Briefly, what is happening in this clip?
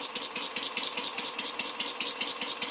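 Quarter-scale model of a 1912 Red Wing Thoroughbred hit-and-miss gasoline engine running.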